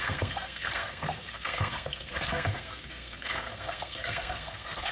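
Kitchen tap running into a plastic bowl in a stainless steel sink while hands rub and swish pieces of raw beef tripe, washing them in water and vinegar, with irregular splashes.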